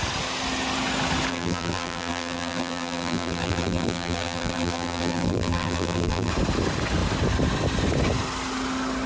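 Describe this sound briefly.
Wind buffeting the microphone in rough low rumbles over a steady low hum that drops out and returns.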